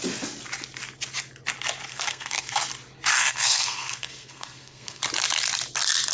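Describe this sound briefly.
Foil wrappers of hockey card packs crinkling and tearing as they are opened by hand, in irregular bursts, with a few sharp knocks from handling the metal card tin.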